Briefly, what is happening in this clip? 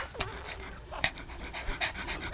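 Cavalier King Charles Spaniel panting, with scattered short clicks and rustles as newborn puppies are handled.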